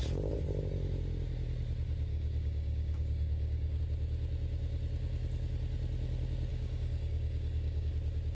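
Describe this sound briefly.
Scion FR-S flat-four boxer engine breathing through unequal-length headers and an Invidia N2 cat-back exhaust, starting up and settling into a steady high idle.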